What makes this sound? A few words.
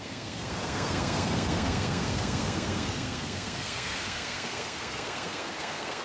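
waves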